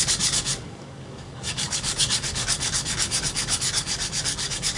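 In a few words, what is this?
knife sharpening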